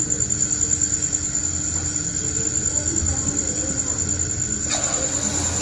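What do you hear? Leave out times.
Egg-and-milk-powder halwa batter being poured into hot cooking oil in a steel kadai.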